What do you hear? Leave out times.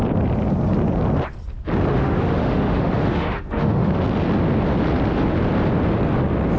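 Mountain bike ride down a rough trail: heavy wind buffeting on the microphone mixed with the rattle and rumble of the bike over the ground.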